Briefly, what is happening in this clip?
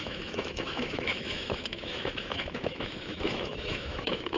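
Downhill mountain bike riding over a dirt and rock trail: steady tyre noise.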